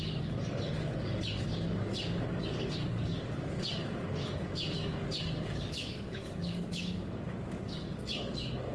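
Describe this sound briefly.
Sparrows chirping rapidly and without pause while feeding.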